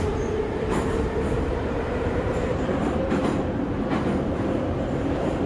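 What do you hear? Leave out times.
81-717/714.5M metro train heard from inside the carriage as it pulls away and runs through the tunnel.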